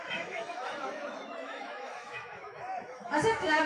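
Crowd chatter and murmuring voices. About three and a half seconds in, one loud voice comes in over the stage microphone and PA.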